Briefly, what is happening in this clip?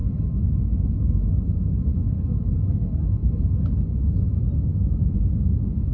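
Steady rumble of an Airbus A320's engines and rushing air, heard inside the passenger cabin on approach, with a faint steady whine.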